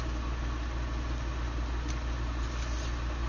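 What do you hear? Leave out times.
Steady low background hum, with a few faint scattered rustles and clicks from a plastic chalk transfer stencil being handled and pressed on a sign board.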